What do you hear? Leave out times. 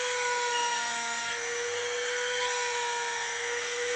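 Trim router running with a 1/4-inch spiral bit, cutting a mortise in a hardwood stool leg through a jig. A steady high motor whine over the hiss of the cut.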